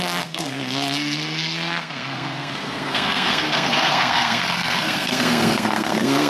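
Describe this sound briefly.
Rally cars driven hard on a tarmac stage, engines repeatedly revving up through the gears and dropping back on the lift. The cars include a Mitsubishi Lancer Evolution and a BMW 3 Series coupe.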